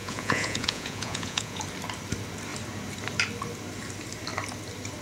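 Cocker spaniel chewing at a sticky toffee stuck in its teeth: faint, scattered clicks and smacks of its jaws and lips.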